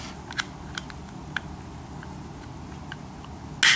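Kahr CW380 pistol's slide and small parts being worked by hand during reassembly: a few light metal clicks, then one sharp metallic clack near the end.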